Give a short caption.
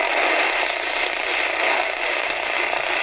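AM band static hissing and crackling from the Tecsun R-208 portable radio's small speaker while it is tuned between stations. The crackles are lightning static from storms.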